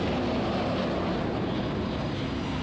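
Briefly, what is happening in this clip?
Jet aircraft engines running.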